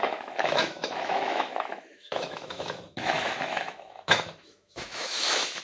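Cocoa shortbread biscuits being crushed and crumbled by hand in a stainless-steel pot: irregular crunching and rattling against the metal in uneven bursts with short pauses, and one sharp click about four seconds in.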